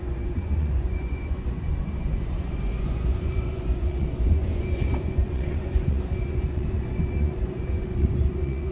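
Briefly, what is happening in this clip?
Luas tram (Alstom Citadis) moving slowly along the platform: a low rumble of wheels on rail with a steady electric hum.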